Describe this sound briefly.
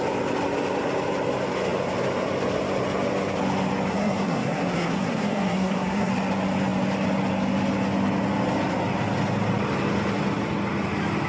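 John Deere 7500 self-propelled forage harvester chopping corn.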